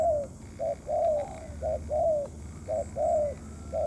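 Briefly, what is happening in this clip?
Spotted dove cooing.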